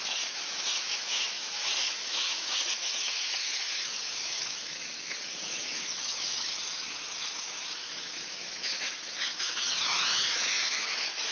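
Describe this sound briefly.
A steam cleaner's wand jets high-pressure steam onto a car's body.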